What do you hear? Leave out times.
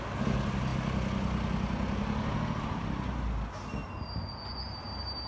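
Heavy rescue fire truck's diesel engine idling steadily.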